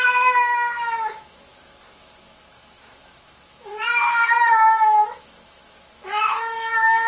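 Lynx point Siamese cat yowling: three long, drawn-out cries of about a second and a half each, spaced a few seconds apart, each held on a steady pitch. It is a distress yowl that the owner calls a meltdown.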